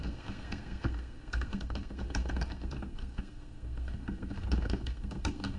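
Typing on a computer keyboard: a quick, uneven run of faint key clicks.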